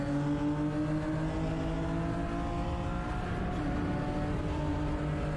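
Nissan 350Z's V6 engine heard from inside the cabin, pulling hard under full throttle with its pitch steadily climbing, then dropping for a quick upshift about three and a half seconds in before climbing again.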